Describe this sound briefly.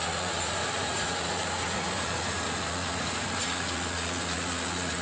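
JCB Fastrac 3200 tractor's diesel engine running steadily under load as it pulls a round baler through oat straw, growing slowly quieter as it moves away.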